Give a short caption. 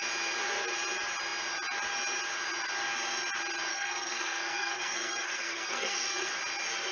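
Small handheld electric belt sander running against a painted wooden snare drum shell, sanding it down, with a steady motor whine.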